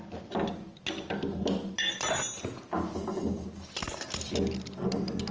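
Metal clinks and knocks of hand tools and a long level against a milling-machine stand while its leveling feet are adjusted, with a louder ringing clank about two seconds in and another about four seconds in.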